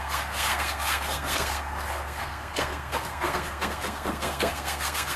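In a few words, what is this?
paintbrush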